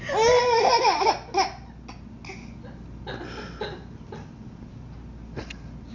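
A baby laughing hard in one loud burst for about the first second and a half, then a few fainter short laughs.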